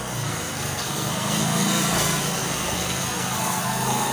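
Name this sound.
motorcycle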